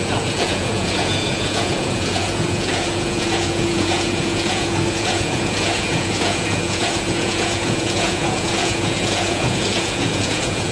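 ZH 450W high-speed cartoning machine running: a steady mechanical clatter of fast, regular clicking over a constant hum.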